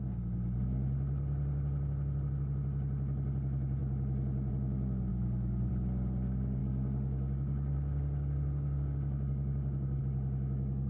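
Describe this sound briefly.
Nissan 350Z's 3.5-litre V6 running steadily through a Tomei aftermarket exhaust, without revving.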